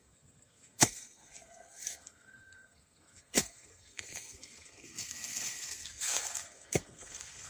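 Hoe blade striking damp earth three times, a few seconds apart, with scraping and dragging of loosened soil between the second and third strikes.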